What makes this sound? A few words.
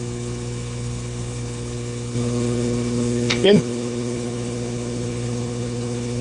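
electrical hum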